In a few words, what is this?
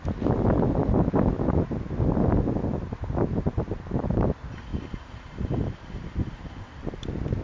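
wind noise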